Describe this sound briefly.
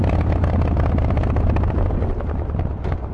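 Harley-Davidson Forty-Eight's 1200 cc air-cooled V-twin with a Vance & Hines exhaust running on the move.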